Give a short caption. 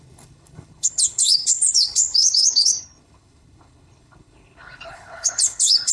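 Cinereous tit (glatik batu) singing.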